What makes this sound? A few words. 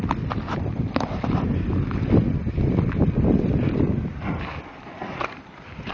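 wind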